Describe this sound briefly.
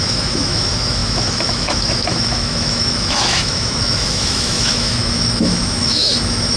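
Steady high-pitched chorus of crickets.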